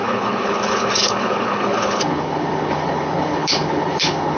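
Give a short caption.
Kitchen knife chopping on a wooden cutting board.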